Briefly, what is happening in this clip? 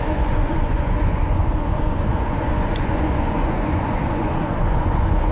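RadRover fat-tire e-bike riding steadily on pavement: a continuous hum of the hub motor and fat tires, with a steady whine held at a constant pitch, over low wind rumble on the handlebar-mounted camera.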